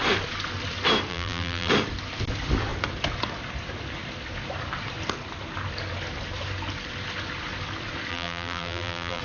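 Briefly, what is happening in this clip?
Small garden waterfall splashing steadily into a pond.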